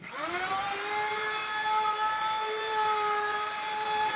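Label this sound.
router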